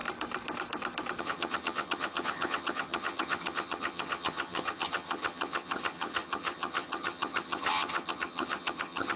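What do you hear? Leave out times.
Homemade candle-heated Stirling engine fan running.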